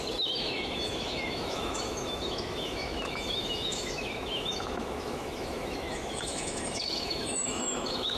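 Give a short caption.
Woodland ambience: several birds chirping and singing over a steady background noise, with a few short clicks.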